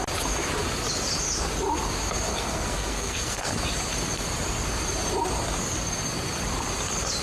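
Steady high-pitched chirring of crickets or other jungle insects, with a few faint clicks from handling.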